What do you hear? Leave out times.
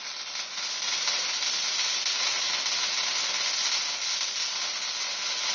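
Wire-feed (MIG) welding arc on steel, a continuous crackling sizzle that swells and eases slightly as the bead is laid.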